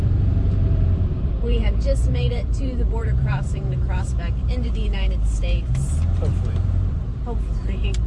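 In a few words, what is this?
truck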